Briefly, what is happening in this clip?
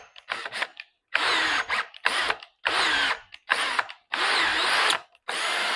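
Power drill driving a tap to cut threads in the bolt holes of a metal flange, the motor running in many short bursts that start and stop over and over.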